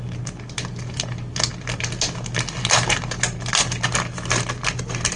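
Small plastic packet crinkling and crackling as it is worked open by hand, with a few sharper crackles about three and four seconds in.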